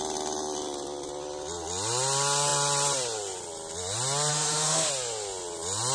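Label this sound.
chainsaw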